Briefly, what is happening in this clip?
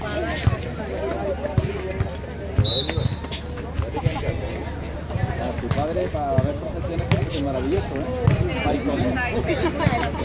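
Indistinct voices and chatter of several people outdoors.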